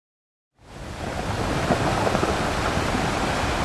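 Ocean surf: a steady wash of breaking waves that fades in about a second in, after a moment of complete silence.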